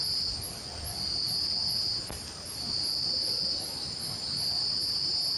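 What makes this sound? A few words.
cricket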